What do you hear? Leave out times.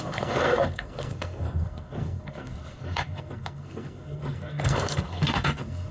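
Small scissors snipping paper pages free at a book's spine: sharp clicks of the blades scattered throughout.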